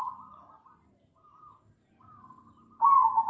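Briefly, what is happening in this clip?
Zebra dove (perkutut) singing: four loud phrases of quick repeated cooing notes, with softer coos between them.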